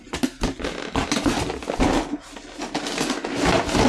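Action figure packaging being opened and handled: irregular rustling, crinkling and small plastic clicks.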